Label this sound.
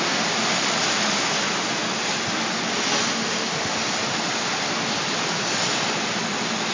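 wind and sea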